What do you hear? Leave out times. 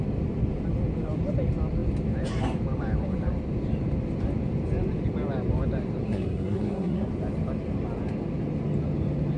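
Steady low rumble of an airliner heard from inside the cabin as it taxis after landing, with faint talking among passengers.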